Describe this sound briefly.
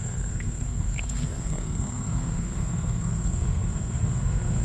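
Muffled low rumble of shallow creek water moving around a GoPro in its waterproof housing as it is held at the water surface, with a couple of faint clicks and a steady high-pitched tone.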